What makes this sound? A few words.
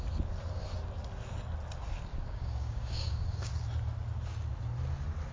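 footsteps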